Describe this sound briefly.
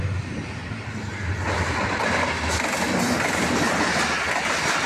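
Diesel locomotive of a passenger express approaching, its engine drone growing louder.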